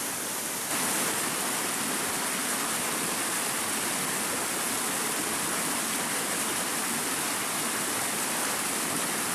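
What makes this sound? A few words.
stream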